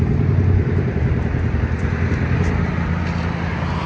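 A road vehicle's engine running with a steady low hum that slowly fades, while a tyre-like hiss grows near the end.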